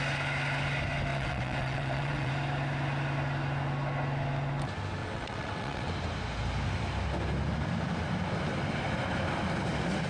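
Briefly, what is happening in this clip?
Merseyrail Stadler Class 777 electric multiple units running past at close range: wheels clattering over the rail joints, a steady low hum from the train at times, and the noise building as each train nears.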